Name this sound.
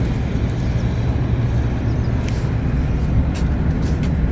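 engine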